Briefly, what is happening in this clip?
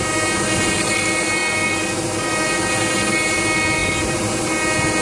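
CNC router spindle running steadily with a whine of several held tones.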